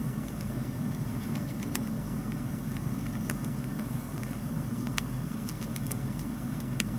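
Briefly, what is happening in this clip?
Scattered light clicks and ticks of a precision screwdriver turning out the small screws of a smartphone's inner back cover, over a steady low hum.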